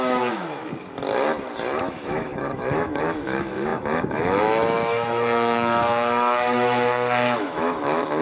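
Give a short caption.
Extreme Flight 85-inch Extra 300 EXP radio-controlled aerobatic plane flying, its motor and propeller running continuously. The pitch holds steady for long stretches and falls and rises again a few times.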